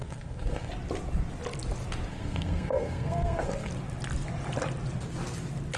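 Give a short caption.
Wet squelching and soft slapping of raw chicken thigh pieces being worked by hand in an oily spice marinade in a clay bowl.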